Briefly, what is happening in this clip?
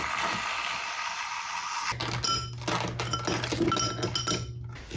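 Kitchen drink-making sounds: a spoon working in a glass measuring cup as matcha is mixed.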